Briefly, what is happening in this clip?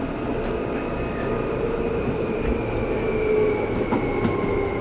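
Seibu 2000 series electric train running, heard from inside the car: a steady motor and gear whine over the running noise, with a run of sharp clicks from the wheels and rails.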